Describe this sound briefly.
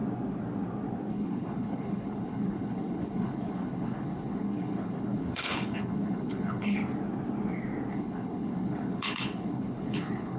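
Steady low background hum.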